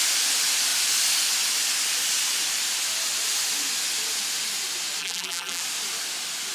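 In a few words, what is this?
hiss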